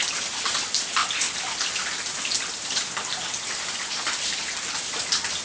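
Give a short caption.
Heavy rain on a rooftop, a steady hiss with many separate drops ticking sharply.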